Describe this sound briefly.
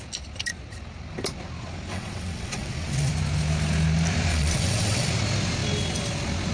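Light metallic clicks and taps of tools and parts handled on a bare engine block.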